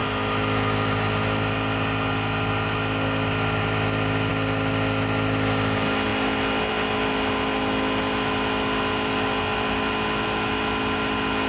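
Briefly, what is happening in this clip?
Steady hum of running machinery in a ship's engine room, many steady tones layered together.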